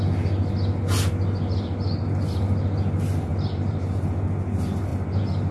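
Birds chirping in short, irregular calls over a steady low hum, with a brief rustle about half a second in.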